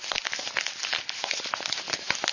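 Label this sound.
packaging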